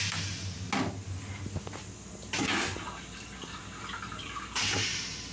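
Railcar toilet flushing: short bursts of rushing water and hiss as the bowl empties, three in all, with a sharp knock about half a second in.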